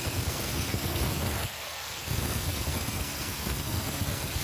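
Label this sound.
power drill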